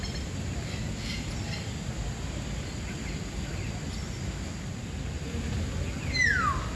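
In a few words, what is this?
birds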